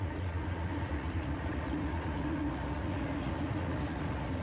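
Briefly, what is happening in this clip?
N scale model grain train running past.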